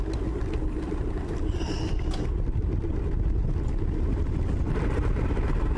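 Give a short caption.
Steady wind rush buffeting the microphone of a camera on a moving road bike.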